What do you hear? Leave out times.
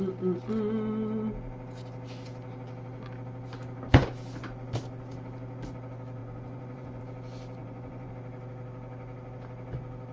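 Steady low electrical hum.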